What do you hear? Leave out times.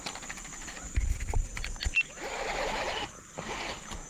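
A burst of sharp knocks and clatter on a plastic kayak.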